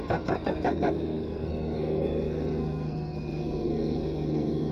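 A rapid run of about six sharp clicks from a Tamiya FF-03 RC car as it is handled, followed by a steady low hum.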